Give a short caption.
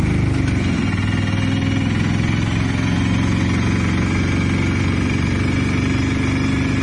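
A motor vehicle's engine running steadily and loudly, a low hum with several steady tones.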